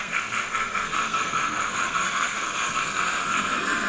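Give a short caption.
DCC sound chip in an OO gauge model steam locomotive, playing rapid, steady chuffing through its small onboard speaker. The sound is thin and tinny, with almost no bass.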